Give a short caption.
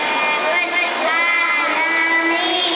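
A child's high voice through a microphone and PA, speaking or chanting lines with several long, drawn-out held notes.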